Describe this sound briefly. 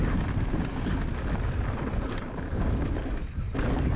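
Mountain bike descending a loose, rocky dirt trail: tyres crunching over gravel and the bike rattling over stones, mixed with steady wind buffeting on the camera microphone.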